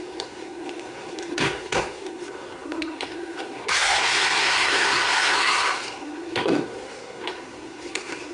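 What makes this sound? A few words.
electric screwdriver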